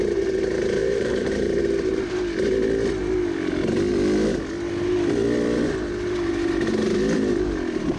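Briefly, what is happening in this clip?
Dirt bike engine heard up close from the bike, revving up and falling back again and again as the throttle opens and closes.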